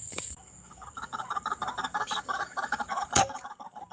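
White-breasted waterhens (ruak-ruak) calling in rapid repeated clucking notes. About three seconds in comes a single sharp air-rifle shot, the one that hits a bird.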